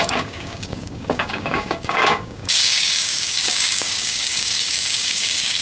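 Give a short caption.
Meat frying in a black metal tray over a campfire.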